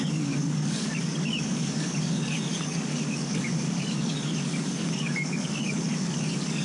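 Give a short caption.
Birds chirping in many short scattered calls, over a steady high thin whine and a low steady rumble.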